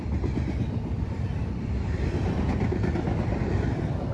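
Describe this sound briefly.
Double-stack container freight train rolling past, with steady rumble and wheel clatter.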